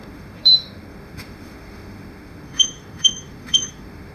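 The lock's piezo beeper module gives one short higher beep about 0.5 s in. Then it gives three short beeps about half a second apart as code digits are tapped in on the touch keypad, each with a faint tap just before it.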